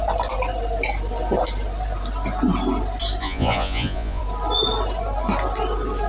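Close-up drinking and handling sounds: sips and swallows of cola from a glass, then scattered small clicks and taps as the glass is set down on a banana leaf and a plastic ice-cream cup is picked up.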